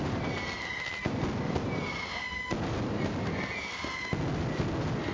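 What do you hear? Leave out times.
Fireworks going off in a continuous crackle of pops and cracks, with several whistles that each slide slightly downward in pitch.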